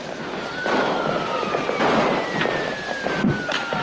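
Tense hush of a saloon scene with scattered small clicks and knocks, one heavy thump about three and a half seconds in, and a faint thin tone that slowly falls in pitch.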